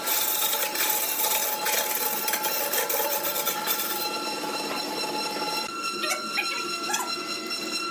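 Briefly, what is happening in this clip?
Wood lathe turning a large log blank, a tool scraping and cutting the spinning wood in rough rasping strokes over a steady machine whine.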